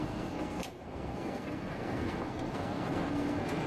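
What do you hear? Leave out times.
PCC streetcar running along the track: a steady rumble of steel wheels on rail, broken by a few sharp clicks as the wheels cross rail joints.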